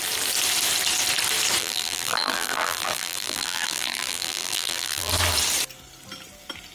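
Beef ribs sizzling and crackling on a tabletop electric grill plate, with frequent sharp pops of fat. The sizzle cuts off suddenly about five and a half seconds in.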